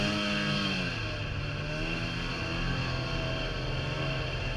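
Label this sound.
snowmobile engine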